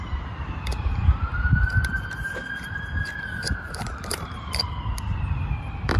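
An emergency-vehicle siren wailing, its pitch sliding slowly up and down, with scattered light clicks of a screwdriver working the top-cap screws of a carburetor.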